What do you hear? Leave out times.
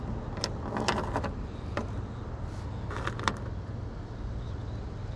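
Scattered light clicks and knocks of parts and hand tools being handled during work on a Jeep XJ, over a steady low hum.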